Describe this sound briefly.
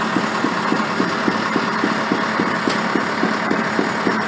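Heavy construction machinery engine running steadily.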